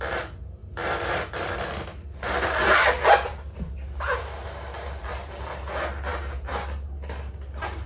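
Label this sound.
packaging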